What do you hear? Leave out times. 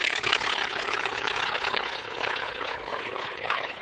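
Propeller-driven aircraft making low passes, one after another.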